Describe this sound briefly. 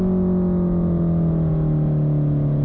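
Honda CB650R's inline-four engine through a loud exhaust, revving up under acceleration with two quick upshifts, holding a steady cruise.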